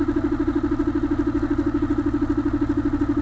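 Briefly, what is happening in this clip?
Container prime mover's diesel engine idling steadily, with an even low throb under a constant hum.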